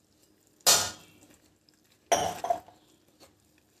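A hand swishing grated raw potato through rinse water in a steel bowl: two short splashes, about a second in and again at about two and a half seconds.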